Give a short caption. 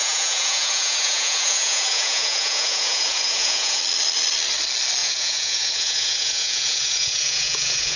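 Dongcheng 801 electric angle grinder running at full speed with no disc and no load: a loud, steady motor whine. The new carbon brushes have replaced worn-out ones, and the grinder now runs properly instead of stopping mid-run.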